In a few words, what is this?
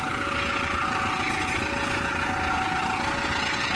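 level crossing alarm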